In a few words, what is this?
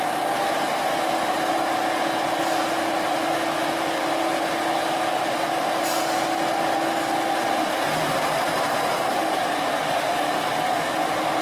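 diesel railcar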